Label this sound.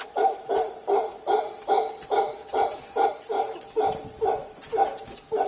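howler monkey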